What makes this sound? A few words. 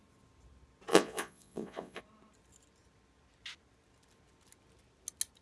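scissors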